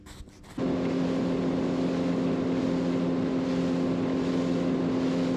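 A small boat's outboard motor running at a steady cruising speed, with wind and water rush. It starts suddenly about half a second in and stays even throughout.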